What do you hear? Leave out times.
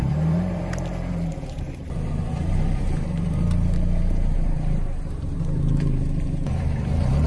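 Car engine running and revving as the car rolls over and crushes objects, with scraping and crackling.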